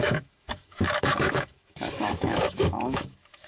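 Small plastic toy wheelie bins scraping and rubbing against a cardboard box as they are handled, in three rough bursts with short pauses between them.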